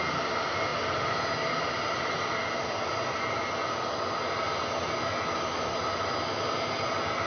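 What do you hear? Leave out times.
An electric heat gun blowing hot air with a steady whine, curing a high-density plastisol ink print on a T-shirt.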